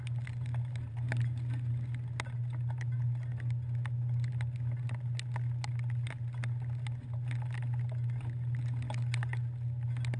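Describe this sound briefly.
Ferry engines running with a steady low drone, heard through a waterproof camera housing, with scattered small ticks.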